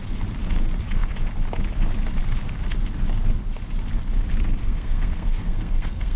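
Wind buffeting the microphone of a camera on a moving bicycle: a heavy, unsteady low rumble, with scattered light clicks and rattles over it.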